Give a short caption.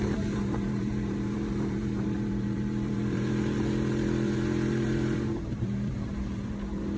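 BMW 745's V8 engine pulling at highway speed, heard from inside the cabin over tyre and road noise.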